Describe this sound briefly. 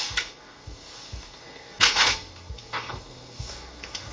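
Kitchen tongs scraping and knocking in a stainless steel pressure-cooker pot as cooked beef back ribs are lifted out and set on a wire air fryer basket: a few short clattering scrapes.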